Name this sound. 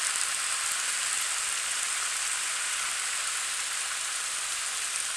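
rain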